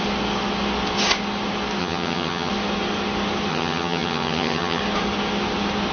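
Steady low room hum over a faint hiss, with one brief rustle about a second in as the foam-board piece is handled.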